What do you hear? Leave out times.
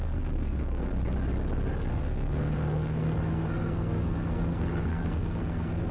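Zetor 7011 tractor's four-cylinder diesel engine running steadily under way, heard from inside the cab.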